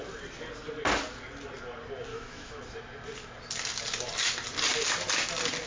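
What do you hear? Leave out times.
Trading-card packaging being handled: a few sharp snaps and clicks of cardboard.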